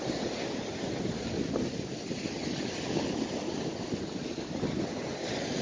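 Ocean surf washing on the beach at high tide, with wind buffeting the microphone: a steady, even rush.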